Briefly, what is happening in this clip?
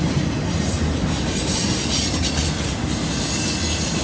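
Union Pacific intermodal freight train rolling past close by: a steady rumble of steel wheels on rail.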